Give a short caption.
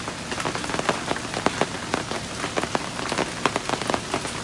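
Steady rain falling, with many sharp drops striking close by.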